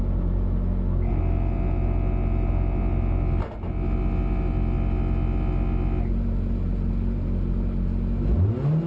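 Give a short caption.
A Ford Escort race car's 2.5 litre Millington Diamond four-cylinder engine, heard from the cockpit.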